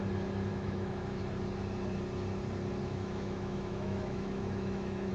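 Steady low electrical hum with a faint hiss, unchanging throughout.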